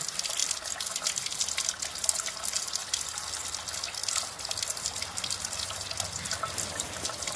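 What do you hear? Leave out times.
Spring water trickling and splashing steadily from a hose among rocks, a continuous light patter of running and dripping water.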